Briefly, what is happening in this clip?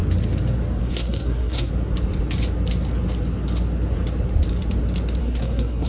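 Silicone basting brush spreading garlic purée over a salmon fillet on aluminium foil.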